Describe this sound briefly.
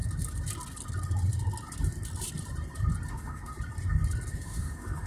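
Car driving along a highway heard from inside the cabin: a fluctuating low road and engine rumble with crackling wind buffeting on the phone's microphone. Faint short chirps are scattered through it.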